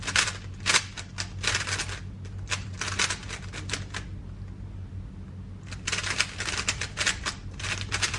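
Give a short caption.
GAN 13 MagLev 3x3 speedcube being turned at speed during a timed solve: bursts of sharp, rapid clicks as the layers snap round, broken by short pauses.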